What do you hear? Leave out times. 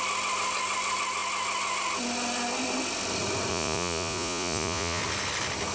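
Chinese mini lathe running in its low headstock gear through a reduction gear set, with a steady motor and gear whine while an HSS twist drill bores into the spinning steel billet.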